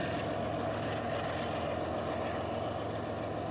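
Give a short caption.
GE ES44AC diesel locomotive, the rear distributed-power unit of a loaded coal train, running as it moves away, with its steady low engine hum and the clatter of wheels on the rails fading gradually.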